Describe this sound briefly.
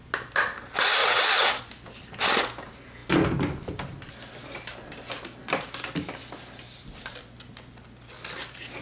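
A cordless drill driving screws.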